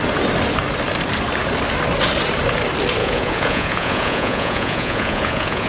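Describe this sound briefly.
Water splashing and rushing in a polar bear's pool as the bear swims: a steady wash of water noise with small spatters throughout.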